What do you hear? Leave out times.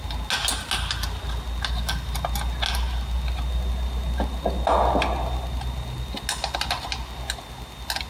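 Scattered small clicks and taps, irregularly spaced, as a wiring-harness clip is worked off the back of a car's starter motor, over a faint low hum.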